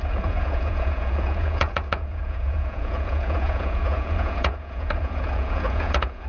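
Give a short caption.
Vehicle driving on a rough dirt track.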